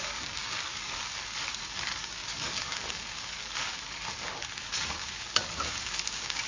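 Rice frying with a steady gentle sizzle in a stainless steel pan over lowered heat, while a slotted spoon stirs and presses it, scraping and tapping against the pan; one sharper clink of the spoon on the pan near the end.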